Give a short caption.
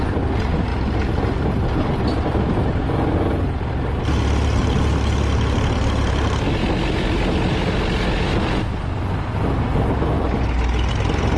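1960 Fordson Dexta tractor engine running steadily while driving along the road, heard close up from the driver's seat.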